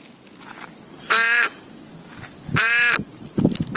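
Young raven begging, giving three short calls, each about a third of a second long, with its gape wide open.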